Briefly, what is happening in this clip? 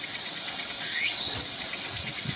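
A steady outdoor chorus of insects, high and continuous.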